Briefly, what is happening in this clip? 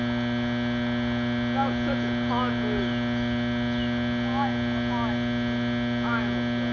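A steady electrical hum with many evenly spaced overtones, which the uploader puts down to a broken generator.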